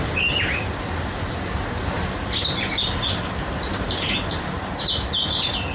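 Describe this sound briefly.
European robin singing: short, high, thin warbling phrases, one after another.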